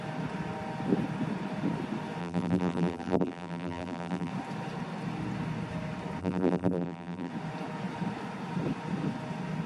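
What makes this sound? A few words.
machinery hum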